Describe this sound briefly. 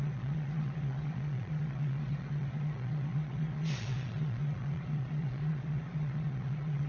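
Steady low hum of the pool's pump machinery running, driving churning water through a dog swimming pool.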